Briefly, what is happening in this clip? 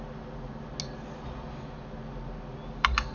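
Computer keyboard keystrokes over a low steady hum.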